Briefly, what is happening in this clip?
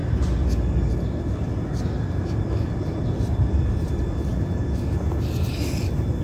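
Outdoor background noise.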